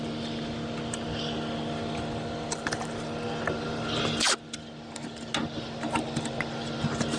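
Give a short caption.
Scattered light clicks, taps and scrapes of a glass pane and tape being handled and set into a metal cab frame, over a steady low hum.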